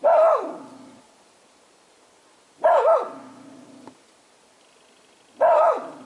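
Soft-coated wheaten terrier barking at a sheeted 'ghost' figure: three single barks about two and a half seconds apart, with a low growl after each.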